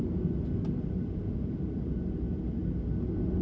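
Steady low rumble inside the cabin of a Boeing 737-700 taxiing, its CFM56-7B engines at idle thrust, with a single brief click about half a second in.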